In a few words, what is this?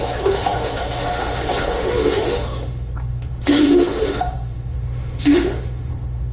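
toilet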